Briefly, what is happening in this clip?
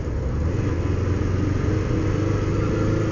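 1981 Honda CB650's air-cooled inline-four engine pulling away and accelerating through the gears on its stock four-muffler exhaust.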